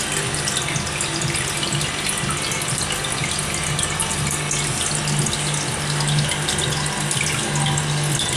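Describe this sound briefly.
Aquarium water bubbling and trickling, a dense patter of small drips and pops over a low steady hum.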